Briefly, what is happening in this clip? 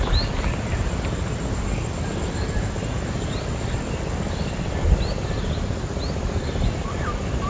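Open-air ambience by a pond: many short bird chirps over a steady high-pitched drone, with a low wind rumble on the microphone.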